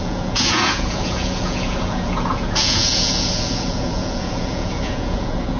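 Toilet in an M7 railcar restroom flushing: a short whoosh about half a second in, then a hiss of rinse water into the stainless-steel bowl that fades over a second or two. A steady low rumble runs underneath.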